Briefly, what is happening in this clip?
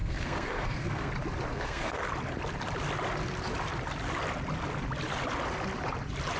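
Small waves lapping and splashing on a pebble lakeshore, with a low rumble of wind on the microphone.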